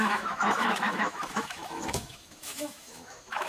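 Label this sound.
chicken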